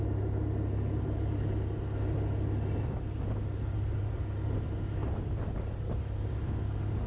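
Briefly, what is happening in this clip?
Tug's newly installed Caterpillar marine diesel running steadily under way on a trial run, a constant low drone with no change in pitch.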